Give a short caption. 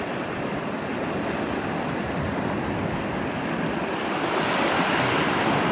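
Surf washing and breaking over a shallow coral reef edge.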